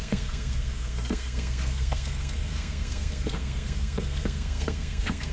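Lexus GX470's 4.7-litre V8 running at crawling speed, heard from inside the cabin as a steady low hum. Irregular knocks and clunks come from the tyres and suspension working over loose rocks on the trail.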